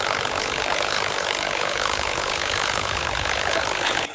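A long, steady slurp through a drinking straw from a cup of iced soda, with air and liquid sucked up together. It cuts off abruptly about four seconds in.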